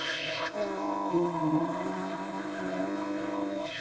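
DeWalt benchtop thickness planer running with a steady motor hum. About a second in, its pitch rises and the cutting noise fades as the planer runs free. Near the end the pitch drops back and the cutting noise returns as the next thin strip on its sled is fed in.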